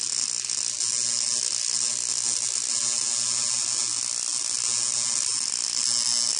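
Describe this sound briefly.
High-voltage discharge from homemade salt-water bottle capacitors being charged.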